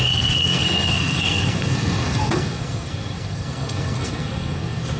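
Maruti Omni door being opened: one sharp latch click about two and a half seconds in, over a steady low hum. A thin high steady tone sounds through the first two seconds.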